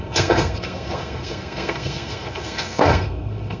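A few knocks: two light ones about half a second in, then a single sharp, much louder knock about three seconds in.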